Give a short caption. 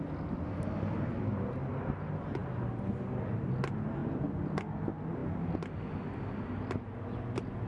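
Ferrari sports car engines on a race track.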